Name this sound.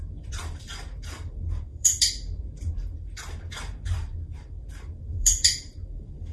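click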